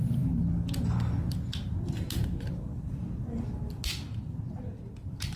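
Small, sharp plastic clicks and taps from a car roof lamp's plastic base and slide switch as they are handled and fitted together by hand, with a few scattered clicks and one louder click about four seconds in.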